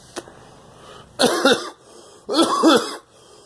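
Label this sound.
cough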